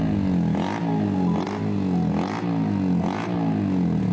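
Yamaha R15 M's single-cylinder engine through an aftermarket exhaust, revved in about four quick throttle blips in a row, the pitch rising and falling with each blip and a sharp crack at each one.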